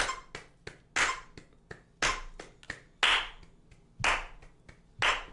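Hands clapping triplets, three even claps to each beat of a metronome at 60 BPM, which beeps once a second. The clap on each beep is loudest and the two in between are fainter.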